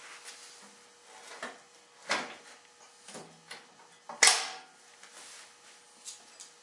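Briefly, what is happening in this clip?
Harbor Freight 3000 lb electric winch on an ATV running in bursts, winding its cable to raise and lower a plow blade.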